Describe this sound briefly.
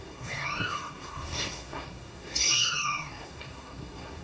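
Two-week-old kittens mewing: about five faint, high cries, each rising and falling in pitch.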